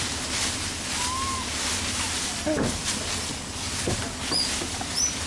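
A few faint, short, high-pitched chirps and squeaks of animals over a steady low hum, with two brief, steeply falling calls in the middle.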